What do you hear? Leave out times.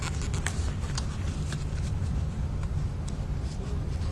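A small cardboard box being handled and opened by hand.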